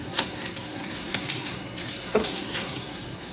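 Scattered light clicks and rustles of food packaging and dishes being handled at a table, over a low steady hum.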